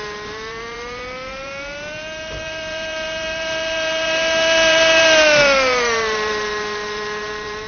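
Radio-controlled model racing airplane's engine flying past at high revs with a high-pitched whine. It grows louder to a peak about five seconds in, then drops in pitch and fades as the plane passes.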